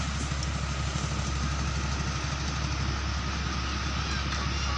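Outrigger boat's engine idling steadily, a low continuous hum with a fast low pulse. A single short knock sounds right at the start.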